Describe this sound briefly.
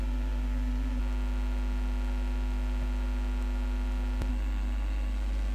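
A steady low electrical hum with several constant tones above it, unchanging throughout, with a couple of faint ticks.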